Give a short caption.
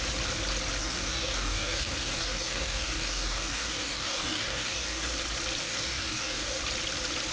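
Small stream spilling over a low weir into a shallow pool: a steady, unbroken splashing of falling water with a bright hiss.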